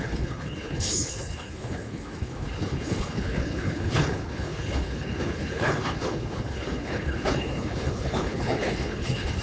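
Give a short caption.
Long freight train of covered hopper wagons rolling steadily past close by: a continuous rumble with wheels clicking over rail joints, and a high thin wheel squeal that comes and goes.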